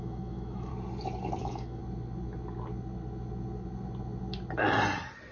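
A man sipping coffee from a mug, faint slurping sounds, over a steady low hum in the room. A short burst of noise comes about four and a half seconds in.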